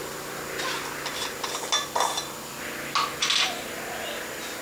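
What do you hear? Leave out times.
A pot of tom yum soup boiling hard on the stove, with scattered sharp clinks and clicks of kitchenware over a faint steady low hum.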